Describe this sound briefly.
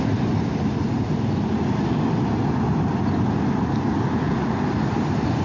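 Steady roar of a rough sea breaking on the beach, mixed with wind, with a few faint clicks over it.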